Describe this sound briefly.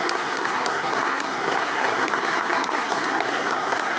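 Audience applauding steadily, many hands clapping at once.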